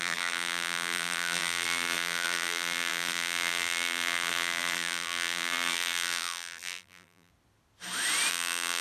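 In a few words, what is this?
jigsaw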